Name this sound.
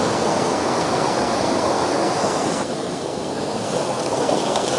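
surf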